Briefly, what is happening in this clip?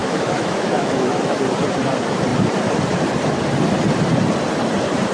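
Fast, muddy floodwater rushing in a swollen river: a steady, unbroken roar of water.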